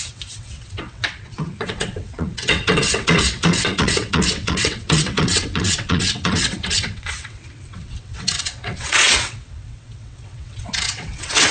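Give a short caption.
Ratchet wrench clicking as the brake caliper bracket bolts are tightened.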